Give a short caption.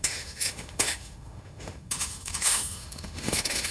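Footsteps crunching over loose beach pebbles, the stones clinking against each other in irregular bursts.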